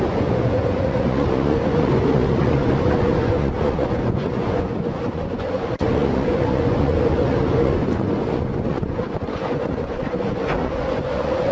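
Storm at sea: strong wind rushing over the microphone and heavy waves washing around a fishing trawler, over a steady droning hum.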